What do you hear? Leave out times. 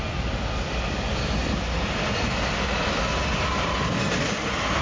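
Diesel freight locomotives running with a deep, steady rumble.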